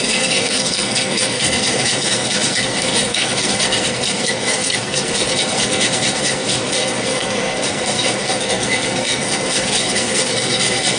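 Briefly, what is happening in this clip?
Tap water running steadily onto a wooden cutting board and a whole red gurnard, with many quick small scratches and ticks of a kitchen knife blade scraping off the fish's tiny scales.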